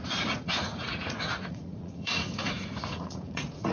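Metal spoon scraping and clinking against a stainless steel pot while stirring a thick stew, with one sharp clink a little over two seconds in.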